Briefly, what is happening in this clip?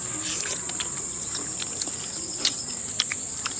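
Insects in the background keep up a steady high-pitched drone, with scattered short clicks and smacks from chewing and tearing grilled chicken by hand.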